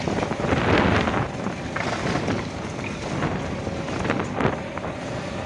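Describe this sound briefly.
Hitachi ZAXIS 870 high-reach demolition excavator working on a concrete tower block: the diesel engine runs steadily while concrete crumbles and rubble falls now and then in louder rushing swells, with wind buffeting the microphone.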